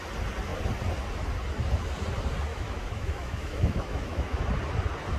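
Small waves breaking and washing up on a sandy beach, a steady surf hiss, with wind rumbling on the microphone underneath.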